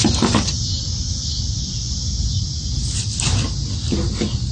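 Long slicing knife cutting through a smoked beef roast and touching the wooden cutting board: a few short scraping strokes near the start and again about three to four seconds in.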